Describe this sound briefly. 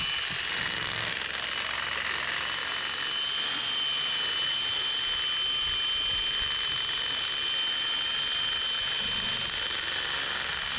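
Cordless drill rigged as a kayak motor, spinning a propeller on a long shaft.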